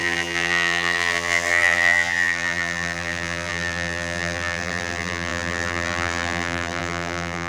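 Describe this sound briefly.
Tour bus engine running as the bus passes close by and drives away.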